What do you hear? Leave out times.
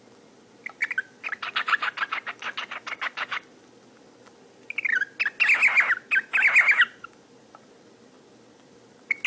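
Cockatiel purring.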